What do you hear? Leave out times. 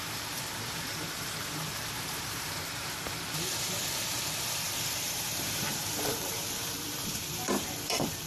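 Chopped cabbage and zucchini sizzling steadily in a stainless steel skillet.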